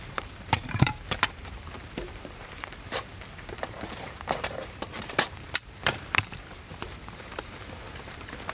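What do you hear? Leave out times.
Wood campfire crackling and popping under steady rain.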